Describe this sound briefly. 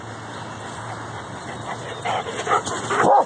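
Dog barking at cattle across a fence.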